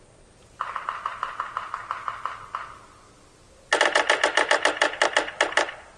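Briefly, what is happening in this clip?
Yellow-bellied sapsucker drumming on wood.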